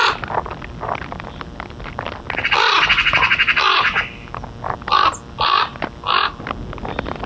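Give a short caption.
Hooded crow calling: short harsh caws in irregular bunches.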